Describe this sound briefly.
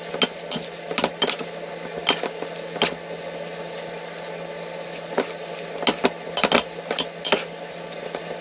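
Kitchen knife tapping and scraping on a wooden cutting board as raw chicken breast is sliced, giving irregular knocks and clicks; later, pieces dropping into a glass bowl and a spoon clinking and scraping against the glass while stirring. A steady low hum runs underneath.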